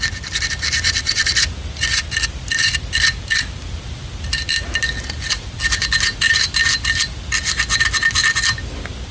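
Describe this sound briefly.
A small hand-held wire brush bit scrubbing the metal chimney of a Zippo lighter insert to clean off stubborn stains: a quiet metallic scratching in irregular bursts of strokes with short pauses between.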